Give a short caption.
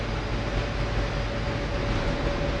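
Rotary drum dryer running with palm sawdust tumbling through it: a steady, loud machine noise, a low rumble and hiss with one constant whining tone above it.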